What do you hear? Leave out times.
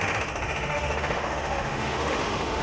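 Steady, very rapid mechanical rattling or hammering.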